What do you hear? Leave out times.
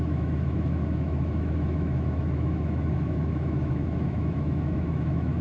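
Steady cabin drone of a Boeing 737-800 in flight, heard from a seat over the wing: a deep, even hum from its CFM56 jet engines mixed with the hiss of airflow past the fuselage, with faint steady whining tones above it.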